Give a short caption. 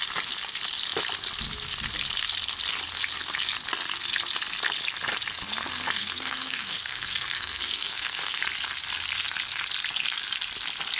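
Red tilapia frying in hot oil in a pan: a steady sizzle with many small crackling pops.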